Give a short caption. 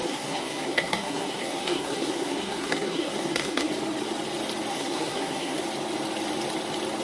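Cubed beef sizzling steadily in a dry cast iron skillet, frying in its own fat now that its released liquid has cooked off.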